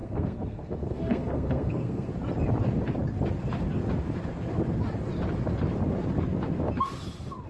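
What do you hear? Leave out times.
Narrow-gauge train hauled by a Decauville 0-4-0 steam locomotive running along the line, heard from aboard: the wheels clatter over the rail joints under the engine's steady running noise.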